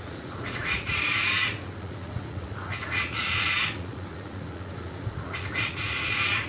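Pet parrot giving four harsh squawking calls, each about a second long and roughly two seconds apart.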